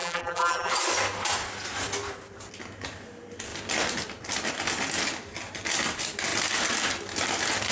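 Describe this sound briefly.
Crinkling plastic packaging: an instant-noodle packet handled and snipped open with scissors, in a run of irregular crackles and rustles.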